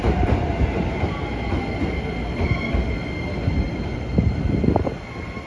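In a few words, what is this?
train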